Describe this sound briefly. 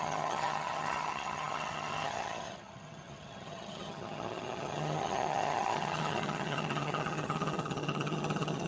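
Wood lathe running while a hand gouge cuts into a spinning wooden blank, roughing it from octagonal to round: a steady motor hum under a rough, scraping cutting noise that drops out briefly several times as the tool leaves the wood.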